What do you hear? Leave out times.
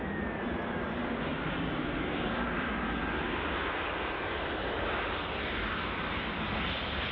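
Boeing 737-400's CFM56-3 turbofan jet engines on landing.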